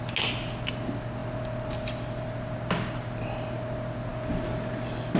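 A few sharp clicks and knocks from small parts, a small plastic box and tools being handled on a workbench: the loudest about half a second in, another midway, and a close pair just before the end, over a steady hum.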